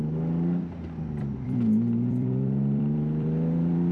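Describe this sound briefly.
E36 BMW M3 straight-six heard from inside the cabin, pulling up through the gears of its manual gearbox: the engine note climbs, drops sharply at each of several upshifts, and holds a long steady pull.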